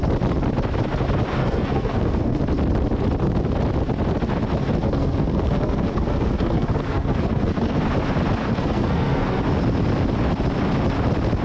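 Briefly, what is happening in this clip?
Steady wind rushing over the microphone of a Nitro bass boat under way, with its Mercury outboard running and the hull moving through the water beneath it.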